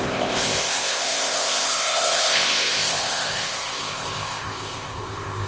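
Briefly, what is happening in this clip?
Loud drag-racing car engines revving hard, rising and falling, with tyres spinning in burnouts, one of the cars supercharged. The sound changes abruptly several times between short clips of different cars.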